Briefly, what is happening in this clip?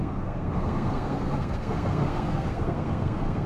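Yamaha XSR900 motorcycle being ridden at road speed: its three-cylinder engine runs steadily under a constant rush of wind and road noise.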